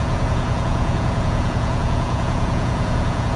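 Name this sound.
truck engine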